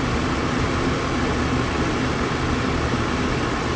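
Steady background hum and hiss, with no distinct events.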